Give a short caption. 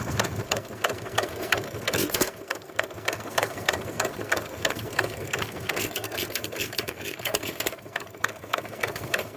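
A 1-3/4 HP Dazzle Patch single-cylinder stationary gas engine running: a fast, even clacking from its moving parts.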